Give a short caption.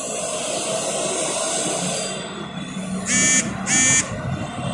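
A steady hiss.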